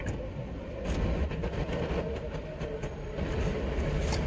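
Low, steady rumble of a truck's engine running, heard from inside the cab, with a few faint clicks.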